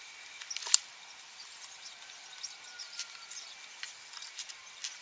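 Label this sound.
screwdriver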